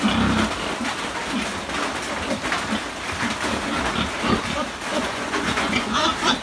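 A pig drinking from a nipple drinker: irregular slurping and clicking at the drinker, with low pig sounds among it.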